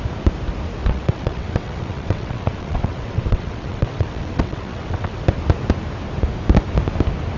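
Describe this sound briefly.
Fireworks display.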